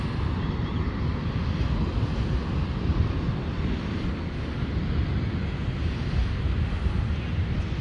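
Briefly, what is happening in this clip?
Wind buffeting the microphone in a steady low rumble, with the rush of ocean surf breaking on the beach behind it.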